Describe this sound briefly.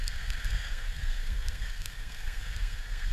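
Skis running over packed snow on a downhill run, with a steady wind rumble on the moving microphone.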